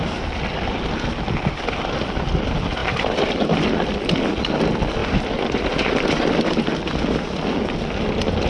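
Mountain bike rolling down a rough trail: a steady rush of tyre and ground noise, broken by many small clicks and rattles from the bike over bumps.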